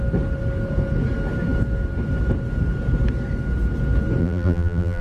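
Hakone Tozan Railway Moha 1-type electric railcar running on the track, heard from inside its cab: a steady low rumble with a constant hum and a few sharp clicks from the wheels and running gear.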